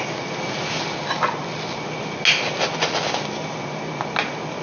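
Small clicks and knocks of a wooden salt cellar being opened and a metal measuring spoon scooping kosher salt from it, with one sharper knock about halfway through.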